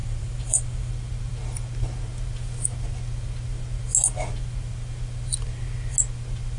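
Computer mouse buttons clicking: sharp single clicks every second or two, with a quick double click about three and a half seconds in, over a low steady hum.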